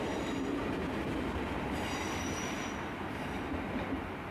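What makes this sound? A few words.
train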